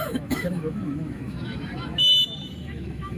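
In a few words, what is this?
crowd, whistle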